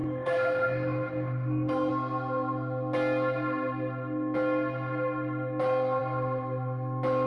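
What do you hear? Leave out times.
The great bell (campanone) of Scarperia's Palazzo dei Vicari swung by hand from a rope.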